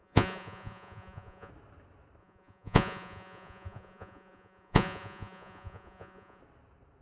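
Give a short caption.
Daylight aerial fireworks display.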